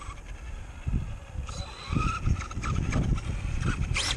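Brushless electric motor of a 2WD Traxxas Stampede RC truck whining up and down in pitch as it is throttled. Two short sharp tyre skids on concrete come near the end.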